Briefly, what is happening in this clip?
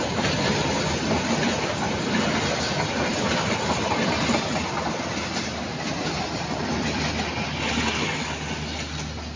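Bangladesh Railway Intercity passenger coaches running past at speed, their wheels clattering steadily over the rail joints.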